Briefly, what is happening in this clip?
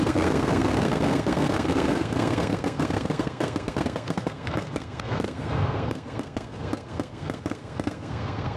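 Zambelli professional fireworks display: a dense barrage of aerial shells bursting and crackling in rapid, overlapping succession.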